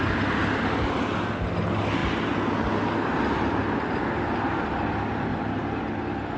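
Light single-engine piston aircraft's engine and propeller running steadily as the plane rolls along the runway, a little louder in the first couple of seconds.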